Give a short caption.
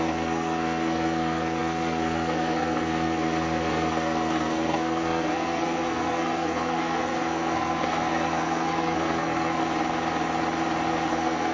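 Tefal countertop blender running steadily, its motor giving a constant hum as it purées soaked beans and pepper into a smooth batter.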